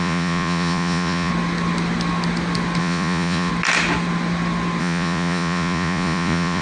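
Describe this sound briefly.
Steady low hum of room or equipment noise.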